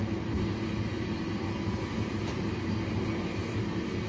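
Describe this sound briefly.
Steady hum with an even hiss from a neonatal incubator and the premature baby's breathing equipment.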